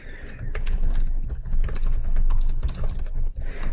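Typing on a computer keyboard: a quick, irregular run of key clicks, several a second.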